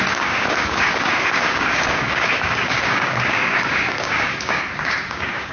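Audience applauding, with many hands clapping together and dying down near the end.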